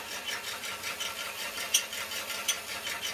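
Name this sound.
robot motor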